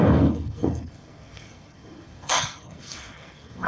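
Handling noise: a brief rustle that dies away within a second, then one sharp click about two and a half seconds in.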